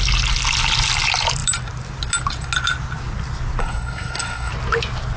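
Chicken stock poured from a glass measuring cup into gravy in a cast-iron Dutch oven, a steady splashing hiss for about a second and a half. Then a wooden spoon stirs the gravy, with a few light clinks.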